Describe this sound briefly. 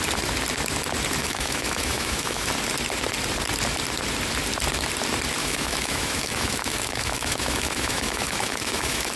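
Steady rain falling on open water, a dense patter of many small drops.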